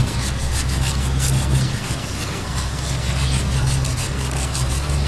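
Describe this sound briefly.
Knife blade scraping and slicing through the skin and firm white flesh of a sugar palm fruit, a run of short rasping strokes over a low steady hum.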